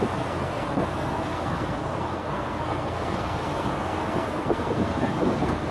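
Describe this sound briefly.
Steady rushing noise of wind on the microphone aboard a passenger motor ship under way, over the running of the ship and the water beneath.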